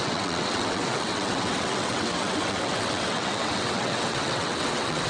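Mountain stream rushing over rocks and spilling in a small cascade into a clear pool: a steady rush of water.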